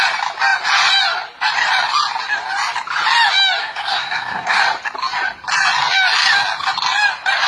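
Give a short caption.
A large flock of demoiselle cranes calling all at once: a dense, unbroken chorus of many overlapping honking calls.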